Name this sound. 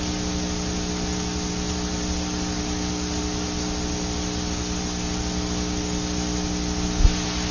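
electrical hum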